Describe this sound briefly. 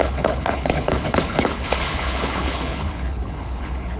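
A mute swan running across the water surface as it comes in to land.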